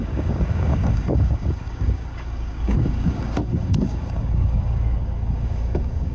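Rear passenger door of a Jeep Renegade being opened: a few knocks and clicks from the handle and latch, the sharpest about three and a half seconds in, over a steady low rumble of wind and handling noise on the microphone.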